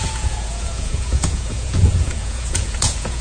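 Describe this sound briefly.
Irregular plastic clicks and knocks from a Britânia Turbo 40 fan's front grille being handled, fitted over the blade and pressed into the rear grille's rim to lock it.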